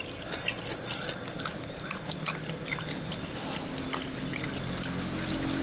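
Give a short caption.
A man chewing a mouthful of raw shrimp, with many small wet mouth clicks and smacks throughout.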